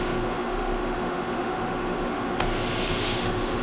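A steady low electrical hum with faint handling noise: a soft click about two and a half seconds in and a brief rustle just after, as the coin album is shifted in gloved hands.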